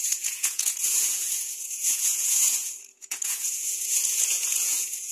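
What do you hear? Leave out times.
Plastic shopping bags and plastic-wrapped groceries rustling and crinkling as they are handled and unpacked, in irregular bursts with short pauses.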